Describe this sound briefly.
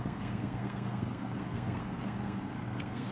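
Marker pen writing capital letters on paper: faint short scratches of the tip over a low steady hum.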